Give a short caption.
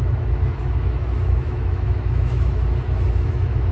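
Steady low rumble of a ventilation system with a faint constant hum, and a few faint clicks scattered through it.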